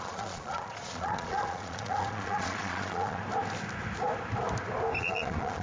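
A dog whining and yipping in short, repeated high cries, about two or three a second, starting about a second in, over a steady low hum.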